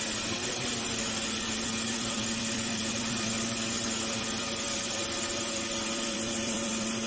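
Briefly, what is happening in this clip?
Belt grinder running steadily while a steel knife blade is ground against its abrasive belt, putting the bevel on the blade.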